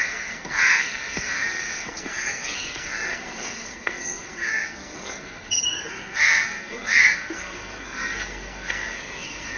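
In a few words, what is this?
crow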